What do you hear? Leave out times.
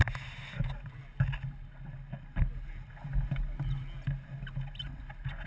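Boat under way: water splashing and slapping against the hull, with irregular knocks over a steady low rumble.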